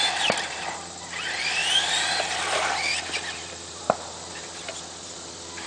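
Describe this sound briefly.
Tamiya TT-01 RC car's electric motor whining up in pitch with each burst of throttle, about five rising whines as the car accelerates and turns.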